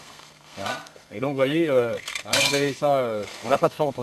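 A man's voice speaking quietly, with a short hiss about two and a half seconds in.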